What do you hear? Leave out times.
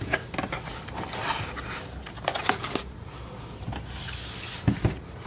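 Cardboard lens box and its inner packaging being handled and opened by hand: flaps and card inserts scraping, tapping and rustling in many short sounds, with a few sharper knocks, over a steady low hum.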